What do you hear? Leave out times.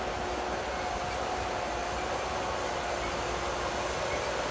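Large wheeled farm tractor's engine running steadily: an even rushing noise with a faint steady whine over it.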